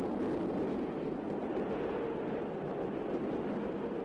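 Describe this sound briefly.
Loud, long rumbling of an atomic bomb blast and its shock wave.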